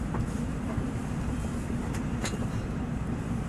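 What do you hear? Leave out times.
Steady low cabin rumble inside a 700A-series Shinkansen car standing at a platform.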